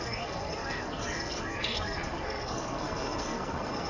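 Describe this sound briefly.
Nature-sounds ambience: a steady noise bed with many small birds chirping in quick short calls, and a high, unbroken insect-like whine.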